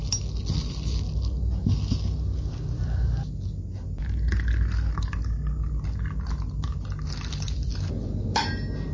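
Thick peanut sauce poured from a plastic bag into a plastic tub, with irregular wet, rustling noise over several seconds. A sharp knock about one and a half seconds in is the loudest sound, and there is another click near the end.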